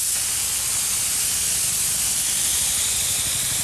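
Air-atomizing spray gun hissing steadily as it sprays stainless-steel pickling and passivating liquid onto weld seams, with atomizing air at about 80 PSI.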